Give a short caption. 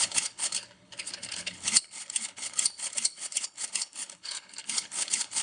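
Tin hand-crank flour sifter being cranked, its wire agitator scraping the mesh in rapid metallic scratchy clicks as flour falls into a stainless steel bowl.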